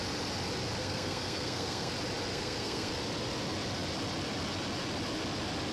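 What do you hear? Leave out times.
Propeller aircraft's engine and propeller noise heard inside the cockpit in flight: a loud, steady drone with a low hum under an even hiss, unchanging throughout.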